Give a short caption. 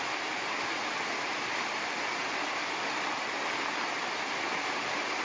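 Steady, unbroken rushing of running water, like a waterfall.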